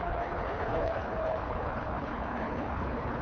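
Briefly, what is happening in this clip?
Sea waves breaking and washing over a beach of round mongdol pebbles, a steady rush of surf.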